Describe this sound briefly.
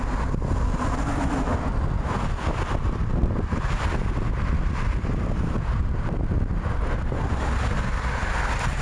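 Steady rushing and rumbling of a wheelchair speeding down a long highway hill: wind over the microphone and tyres on the asphalt.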